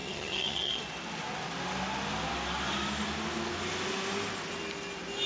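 Car engine running, its pitch wavering up and down, with two short high tones about half a second in.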